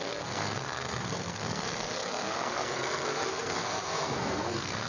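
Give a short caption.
Several demolition-derby pickup trucks' engines revving up and down over one another as they drive and ram, with a few sudden knocks of hits among them.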